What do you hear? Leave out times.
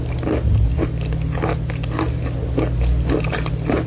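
Close-miked chewing and biting of a wet, brown-coated bar of chalk, with frequent crisp crunches and clicks over a steady low hum.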